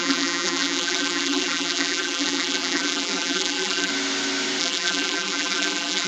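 Countertop blender running at a steady high speed, blending a chocolate mousse mixture, with a loud, even motor hum. Near the end the motor is switched off and winds down.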